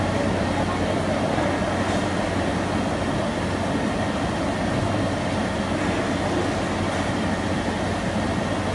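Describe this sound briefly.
Industrial coating, breading and frying line running: steady machinery noise with a low hum as the mesh belt conveyor carries breaded products.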